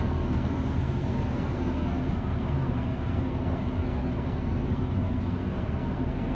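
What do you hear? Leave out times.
City bus engine and drivetrain heard from inside the passenger cabin: a steady low hum.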